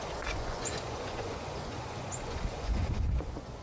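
Wooden cabinet parts being handled and fitted by hand, with a light knock of wood about half a second in. Low wind rumble on the microphone swells near the end, and faint high chirps come twice.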